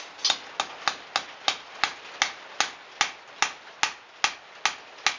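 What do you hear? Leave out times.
Hand hammer striking white-hot steel on the anvil to set a forge weld. A steady hiss comes first.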